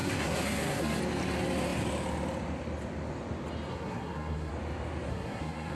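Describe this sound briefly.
Road traffic: a steady rumble of passing vehicles.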